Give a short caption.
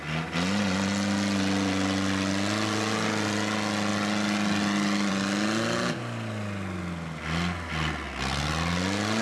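A small compact tractor's engine revving up and down over and over as it labours through deep mud.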